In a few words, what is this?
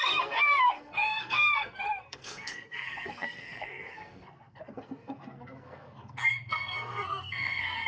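chicken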